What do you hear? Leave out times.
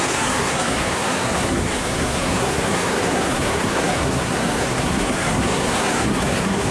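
Sea surf washing steadily against rocks, with wind buffeting the microphone.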